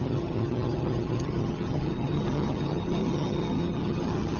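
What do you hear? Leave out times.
A steady low mechanical hum made of several constant tones.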